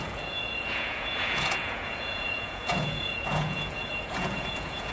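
Chain link fence weaving machine being jogged: a steady mechanical hum with a constant high whine, and sharp clanks every second or so as the mechanism steps through.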